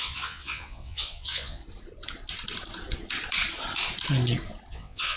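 Typing on a computer keyboard: an uneven run of keystroke clicks, several a second.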